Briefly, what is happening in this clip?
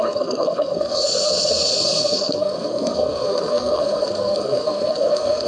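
A scuba diver breathing through a regulator, heard underwater.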